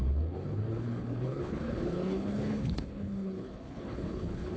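Nissan GQ Patrol's engine working hard under load as the four-wheel drive climbs a steep rocky slope, its pitch rising about two seconds in and then holding. A single sharp knock comes about three seconds in.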